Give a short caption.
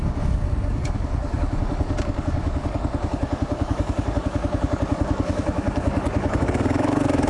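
Kawasaki KLR650's single-cylinder four-stroke engine running under way through its aftermarket Lexx exhaust.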